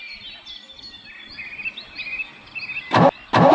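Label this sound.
tractor engine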